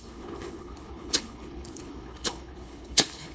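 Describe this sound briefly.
Hard plastic parts of a Power Rangers Dino Fury Zord toy clicking and clacking as it is flipped around and reconfigured by hand: a scattering of sharp clicks.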